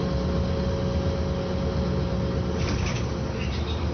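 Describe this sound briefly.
Scania N230UD OmniCity double-decker bus on the move, heard from the upper deck: the diesel engine and drivetrain run with a steady drone.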